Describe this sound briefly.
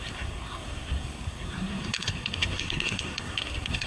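Skis running over soft spring snow.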